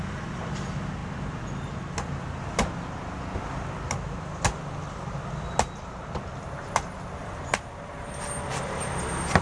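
A large knife chopping into the husk of a green coconut: about a dozen sharp cuts at uneven intervals, over a steady low background rumble.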